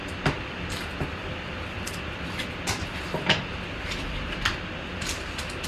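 Scattered light clicks and taps as hard plastic card holders are set down and arranged on a table, over a steady low hum.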